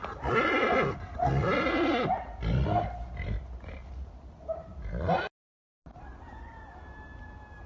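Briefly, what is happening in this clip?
Donkey braying.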